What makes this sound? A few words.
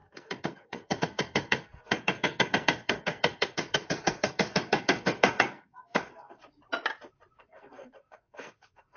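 hammer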